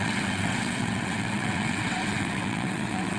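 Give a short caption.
Combine harvester with a maize cutter header running steadily while harvesting maize: a continuous engine drone with a steady low hum under the noise of the cutting and threshing machinery, slowly getting a little quieter.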